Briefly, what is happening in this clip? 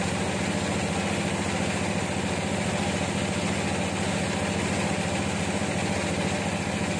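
Vertical band sawmill running steadily as its blade cuts through a log, a constant machine drone with a strong low hum.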